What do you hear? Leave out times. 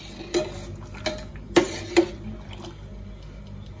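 Steel spoon stirring macaroni in a steel pot of water, knocking against the pot: several sharp metallic clinks.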